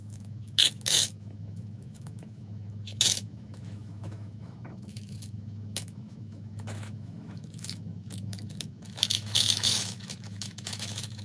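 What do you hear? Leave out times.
Small plastic beads clicking and rattling as they drop into a clear plastic compartment box, with rustling and crinkling of small plastic zip bags being opened and emptied.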